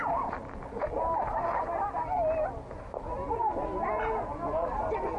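Indistinct voices of players and spectators calling and chatting around a softball field, with a single faint click about three seconds in.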